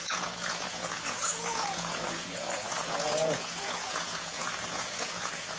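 Young macaques giving short high squeaks and a drawn-out whimpering call that falls in pitch about three seconds in, over a steady low hum.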